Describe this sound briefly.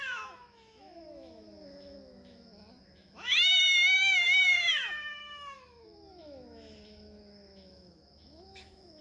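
Cats yowling at each other in a close face-off.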